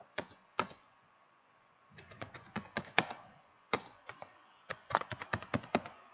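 Computer keyboard keystrokes in quick bursts as a username and then a password are typed, after two separate clicks in the first second.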